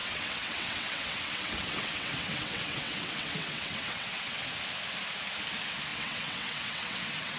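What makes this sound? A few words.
rain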